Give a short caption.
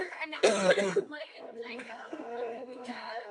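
People laughing hard, with coughing breaking into the laughter.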